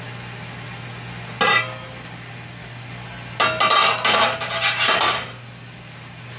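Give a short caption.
Enamelled steel water-bath canner lid clanking.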